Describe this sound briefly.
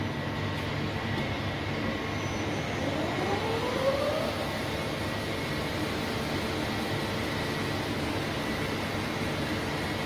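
Mori Seiki SL45B CNC lathe running a machining cycle with coolant flowing.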